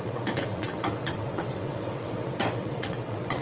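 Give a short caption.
A wooden spatula knocking and scraping against a steel kadai as thick rice-flour dough is stirred and mixed in the boiled water. The clicks are irregular, over a steady low hum.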